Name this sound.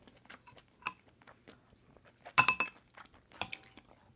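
spoon and bowl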